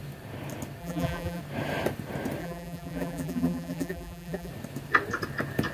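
Laptop keyboard being typed on: faint, irregular key clicks, coming faster in a burst near the end.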